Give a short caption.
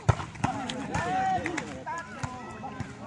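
Volleyball being struck by hands and hitting the concrete court.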